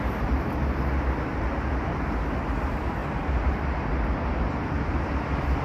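Steady outdoor urban background noise: a low rumble with an even hiss above it, unbroken throughout.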